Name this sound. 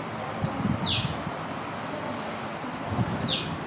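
cutlery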